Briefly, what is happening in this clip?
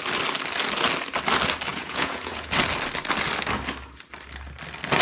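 A bag of rice crinkling and rustling as it is handled, in irregular bursts with brief lulls.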